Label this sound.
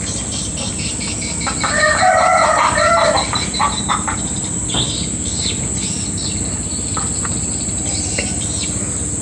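rooster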